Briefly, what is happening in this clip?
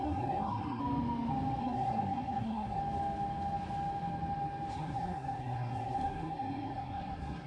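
Siemens C651 train's GTO inverter and traction motors whining as the train brakes into a station. Several tones fall in pitch.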